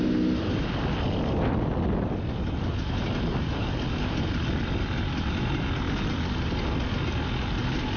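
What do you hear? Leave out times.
Husqvarna TX300i two-stroke fuel-injected dirt bike engine heard close up while riding.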